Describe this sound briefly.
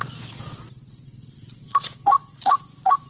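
White-breasted waterhen (ruak-ruak) calling.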